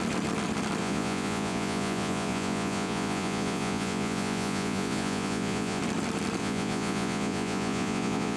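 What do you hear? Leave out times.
V-twin engine of a drag-racing motorcycle idling steadily on its stand during a pit warm-up, the rear slick turning. The pitch stays even throughout, with no revs.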